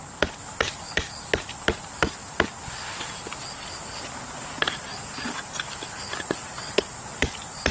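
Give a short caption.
Small carving hatchet hewing a wooden spoon blank on a log block.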